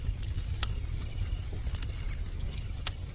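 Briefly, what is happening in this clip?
Bonfire burning, with irregular sharp crackles and pops of burning wood over a steady low rumble of the flames.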